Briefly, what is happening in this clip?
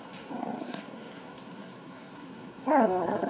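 Two-week-old golden retriever puppies making small grunts and growls as they wrestle and mouth each other.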